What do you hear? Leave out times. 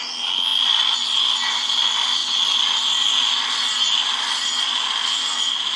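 Electric angle grinder comes in abruptly and runs steadily with a high whine, its disc grinding wood off the wooden orthopedic block glued to a cow's claw to change the block's angle.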